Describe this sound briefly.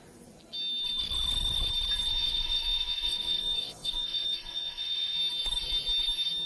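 Disposable face-mask production machine running: a steady high-pitched whine over a low mechanical rumble.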